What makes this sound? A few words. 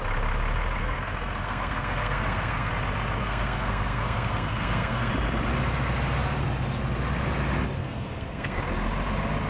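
truck engine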